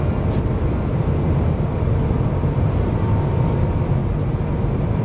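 Airbus A350-900 cabin noise on approach: a steady low rumble of engines and airflow heard from a window seat, with a faint steady hum above it.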